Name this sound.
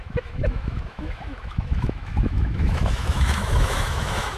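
water splashing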